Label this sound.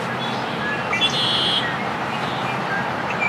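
red-winged blackbird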